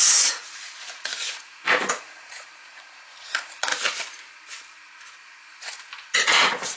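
Scissors snipping the corners off a cardstock flap, a few separate short clicks, among paper and tape handling sounds. A brief hiss opens it, and two louder rustles of the card being handled come near the end.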